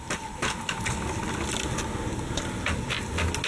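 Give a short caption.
Battery-powered Dickie Toys train running.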